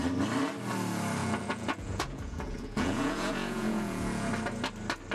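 Subaru WRX hatchback's turbocharged flat-four revved twice, each rev climbing and then falling back. A sharp exhaust pop follows each rev.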